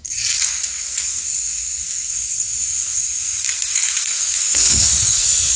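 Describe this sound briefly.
Pressurised nitrogen hissing out of a Fox shock through a syringe needle pushed into its rubber-plugged fill port.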